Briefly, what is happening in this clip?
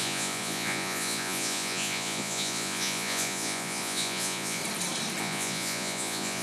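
Steady trickling and splashing of water circulating through a saltwater aquarium's filter.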